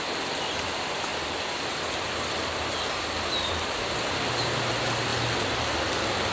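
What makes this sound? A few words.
ambient noise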